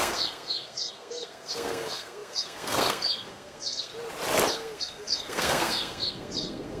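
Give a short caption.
Forest ambience of small birds chirping in short high calls, with about ten brief whooshing bursts, the loudest sounds, spread through it.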